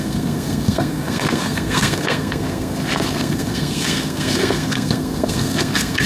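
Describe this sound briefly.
Handling noise: scattered light clicks and short rustles.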